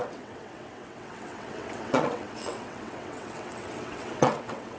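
Steel rod knocking against glowing hollow sawdust charcoal briquettes in a metal tray: three sharp, clinking knocks about two seconds apart, over steady background noise.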